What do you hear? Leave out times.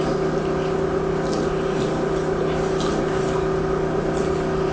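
A steady electrical-sounding hum, with a few faint crunches and clicks of people eating chips.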